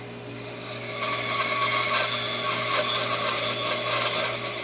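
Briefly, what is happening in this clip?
Bandsaw running and cutting through a strip of walnut stock to slice the drilled bungs (wooden plugs) free. The cutting comes in long passes, dropping briefly between them.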